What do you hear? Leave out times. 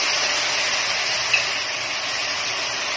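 Chicken pieces sizzling in hot oil in a pot.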